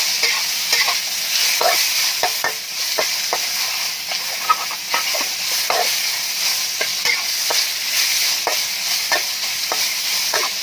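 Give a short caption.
Chopped fatty pork sizzling steadily in a hot metal wok, stirred with a metal wok spatula that scrapes and clicks against the pan again and again at an uneven pace.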